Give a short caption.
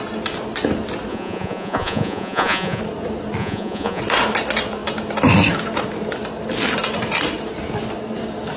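Irregular clinks, clicks and knocks of a horse and a dog eating from a metal feed bowl on a concrete floor.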